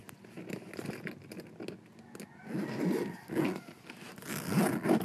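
A handbag's gold-tone metal zipper being pulled open, with scratchy rasping and rustling as the bag is handled. The loudest bursts come from about two and a half to five seconds in.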